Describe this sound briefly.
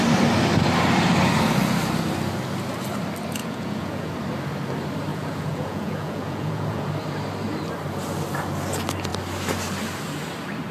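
Steady low hum inside a parked car's cabin.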